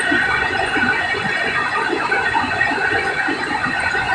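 Steady rain falling, an even dense patter of drops.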